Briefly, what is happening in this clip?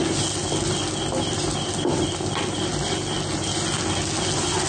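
Beaten egg mixture frying in plenty of hot oil in a ceramic-coated pan, sizzling while a wooden spatula stirs and scrapes it, with a few sharp knocks of the spatula against the pan.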